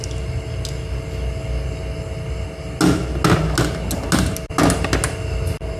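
Marbles clicking as they are set one by one onto a channel track and knock against each other in a row: a light rattle of marbles in the hand at the start, then about a dozen sharp clicks in quick succession from about two and a half seconds in.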